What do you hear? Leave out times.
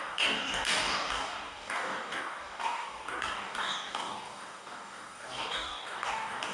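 Table tennis ball being hit back and forth in rallies: a long run of sharp clicks off the bats and table, each with a short high ping.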